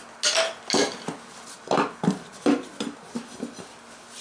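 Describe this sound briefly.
Metal tyre levers clinking and scraping against a Yamaha Jog Poche scooter's wheel rim as the tyre is levered off by hand. The clicks come in an irregular run.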